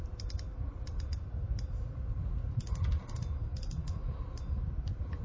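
Irregular small clicks and taps from hands handling a KastKing Centron 4000 spinning reel, fingers on its spool and braided line, some clicks coming in quick clusters over a low handling rumble.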